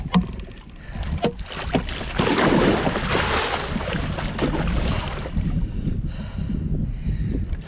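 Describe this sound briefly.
Water splashing and sloshing beside a small fishing boat.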